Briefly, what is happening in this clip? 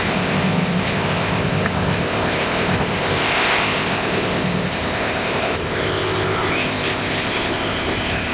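Sherp ATV's small diesel engine running steadily under way, a constant drone heard from inside the cab.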